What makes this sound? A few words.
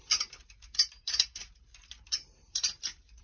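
socket wrench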